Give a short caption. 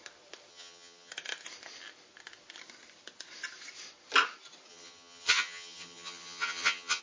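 Cardboard model-aircraft boxes and clear plastic packaging being handled: scattered sharp clicks and knocks, with longer stretches of rustling and scraping.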